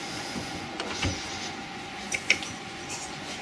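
Low steady workshop hum with a few light knocks and clicks, one about a second in and a couple more past two seconds.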